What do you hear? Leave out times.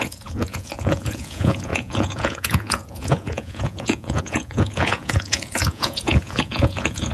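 Close-miked chewing of firm abalone meat.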